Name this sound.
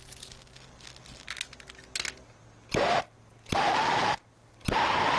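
propane torch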